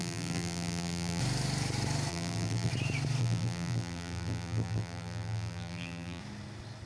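Motor scooter engine running steadily as it pulls away, loud at first and fading after about four seconds as it recedes.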